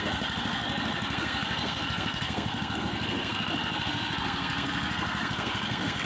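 The small single-cylinder engine of a walk-behind rice transplanter running steadily with a fast, even putter as the machine works through the paddy. Faint voices can be heard in the background.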